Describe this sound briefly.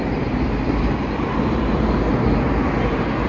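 Distant fireworks over the city heard as a steady low rumble, with no separate bangs standing out.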